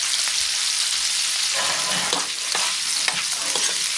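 Whiting pieces and smoked mussels sizzling in hot oil in a non-stick frying pan. About one and a half seconds in, a utensil starts stirring them, making a run of short scrapes against the pan over the sizzle.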